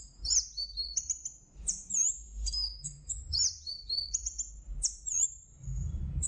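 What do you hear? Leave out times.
Orange-headed thrush (anis merah) singing in the continuous 'teler' style.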